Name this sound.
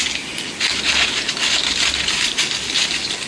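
handling noise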